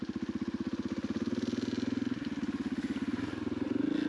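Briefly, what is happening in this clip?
KTM 500 EXC enduro dirt bike's single-cylinder four-stroke engine running under the rider's throttle.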